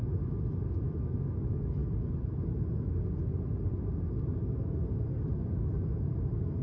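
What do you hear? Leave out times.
Steady cabin noise inside an Airbus A220-300 on descent: a low, even roar of airflow and its Pratt & Whitney PW1500G geared turbofan engines, with faint steady tones over it.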